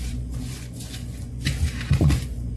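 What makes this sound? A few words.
spatula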